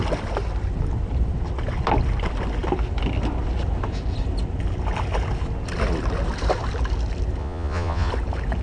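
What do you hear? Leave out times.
A steady low rumble of wind and water against a small skiff's hull, with scattered knocks and splashes as a hooked redfish is played beside the boat.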